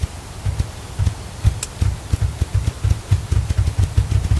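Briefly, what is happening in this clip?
Male ruffed grouse drumming on a log: deep, low wingbeat thumps that start slowly and speed up into a rapid whir. This is the bird's spring territorial and courtship display.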